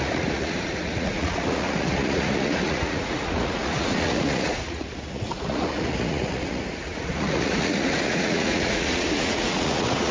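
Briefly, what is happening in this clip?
Small sea waves washing onto a sandy shore.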